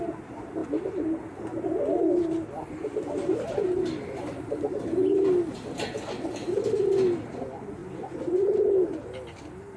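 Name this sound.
pigeon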